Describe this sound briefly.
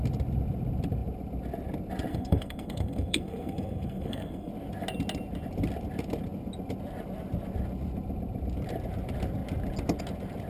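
Steady, muffled wind and sea noise, with scattered clicks and knocks from a fishing rod and spinning reel being worked as a small fish is reeled in.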